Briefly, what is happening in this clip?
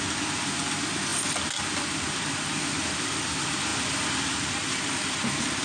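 Steady background hum and hiss, with a few sharp clicks and a short run of light ticks as small plastic phone parts are handled on a workbench.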